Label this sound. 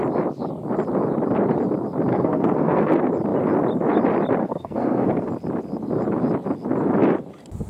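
warbler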